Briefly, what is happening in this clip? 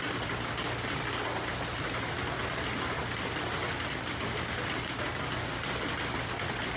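Steady rain falling on running water and leaves.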